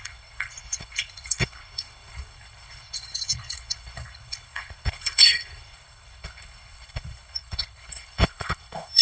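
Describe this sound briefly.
A cat eating dry kibble from a raised ceramic bowl: a handful of sharp, ringing clinks against the bowl, with quieter small clicks in between.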